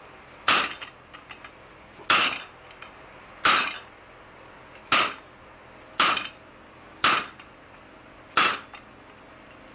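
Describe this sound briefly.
Hand hammer striking the top die of a guillotine tool on the anvil, steel on steel, cutting shoulders into a hot steel bar.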